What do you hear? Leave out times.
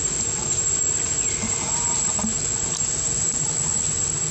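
Insects, likely crickets, trilling with a steady high-pitched tone.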